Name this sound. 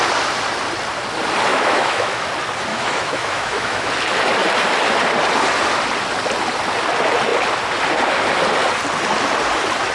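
ocean waves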